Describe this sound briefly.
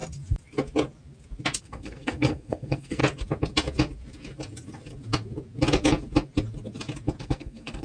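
Hands fitting a hot glue gun's plastic trigger and internal parts back into its housing: irregular light clicks, taps and scrapes of plastic parts and handling, some sharper clicks standing out.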